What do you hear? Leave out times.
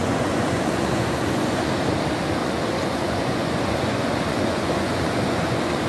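The Ewaso Nyiro River in flood, its brown water roaring as a steady, unbroken rush of turbulent water.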